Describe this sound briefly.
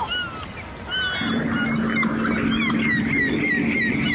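Many small birds chirping and calling in quick short notes.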